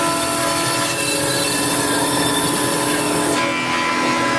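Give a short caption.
Woodworking machinery running with a steady hum of several tones.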